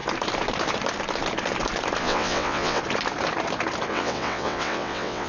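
Large crowd applauding, a dense patter of many hands clapping that eases off slightly near the end.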